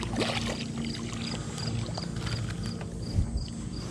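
A cricket chirping steadily, about three short high chirps a second, over a low steady hum, with a dull thump about three seconds in.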